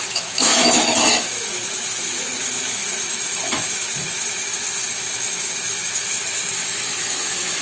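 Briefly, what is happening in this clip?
Chicken frying in onion-tomato masala in a pan.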